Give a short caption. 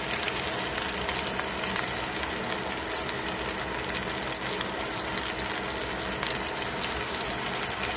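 Chicken wings sizzling in oil in a stainless steel frying pan, a steady crackling hiss.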